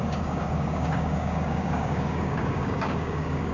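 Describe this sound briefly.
Heavy diesel engines of a motor grader and an excavator running steadily.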